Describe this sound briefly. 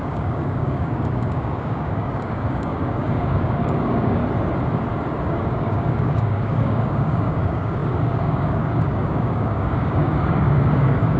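Jet engine noise from a Boeing 787-9, twin GEnx-1B turbofans, moving on the runway and spooling up for takeoff. It is a steady rumble that grows gradually louder.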